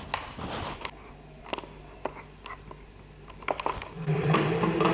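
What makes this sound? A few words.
robot arm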